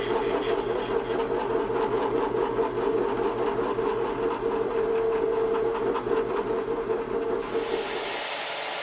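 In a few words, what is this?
band saw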